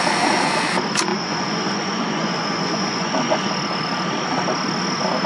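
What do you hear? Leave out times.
Steady, high-pitched chorus of calling insects, like crickets at dusk.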